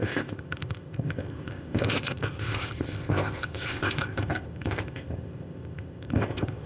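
Handling noise from a camera being moved and re-aimed: scattered clicks, knocks and rustles, the busiest about two to four seconds in, over a steady low hum.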